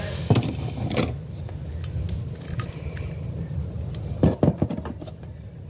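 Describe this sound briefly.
Diecast toy cars clinking and rattling against one another as they are handled in a cardboard box, with scattered sharp clicks and scrapes over a steady low hum.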